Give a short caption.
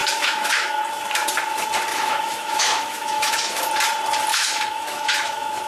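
A steady high-pitched machine hum with irregular knocks and clatter of work over it.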